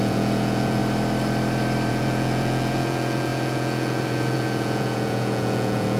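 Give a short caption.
Yamaha MT-10's crossplane inline-four engine running at steady cruising revs, creeping up slightly.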